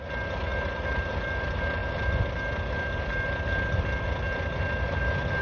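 Level crossing warning bell ringing as a steady high tone over the low rumble of an approaching freight train, which slowly grows louder. The sound starts a moment after a short silence.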